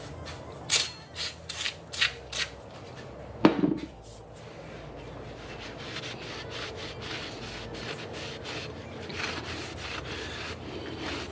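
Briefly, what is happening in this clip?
Five short hissing sprays of aerosol brake cleaner.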